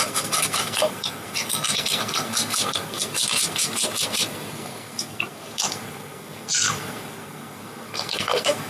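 Small piece of sandpaper scratched in quick short strokes, about four or five a second, on the back of a metal potentiometer casing to rough it up for soldering; the strokes stop about halfway through, leaving a few scattered clicks.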